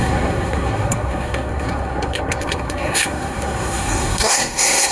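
Compressed-air blow gun fired in several short hissing blasts, starting near the end after a few light clicks, to clear cutting swarf out of a spark plug hole whose seat has just been cut.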